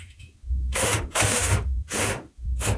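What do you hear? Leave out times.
Stick (arc) welder crackling in a quick series of short bursts, about a dozen, as tack welds are struck joining steel wire mesh to a cage frame.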